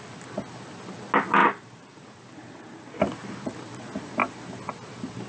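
Hands working a plush teddy bear while stitching its seam closed: faint rustling and small taps, with two sharp knocks close together about a second in, the stuffing tool set down on the table.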